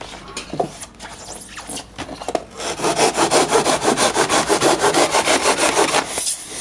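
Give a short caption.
A bare hacksaw blade scraping and sawing into expanded polystyrene foam, scoring a line along the edge of a foam box.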